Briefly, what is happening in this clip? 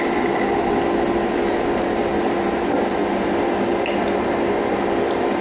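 Ladlefuls of batter with tiny freshwater shrimp frying in hot oil in a nonstick pan: a steady sizzle with scattered small crackles and pops. Under it runs a steady hum from the induction cooker.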